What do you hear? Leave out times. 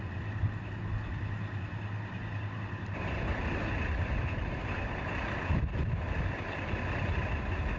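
KiHa 40 diesel railcar's engine idling steadily.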